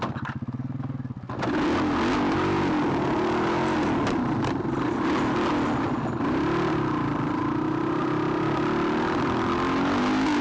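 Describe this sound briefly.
Honda 250cc dirt bike engine running at low revs.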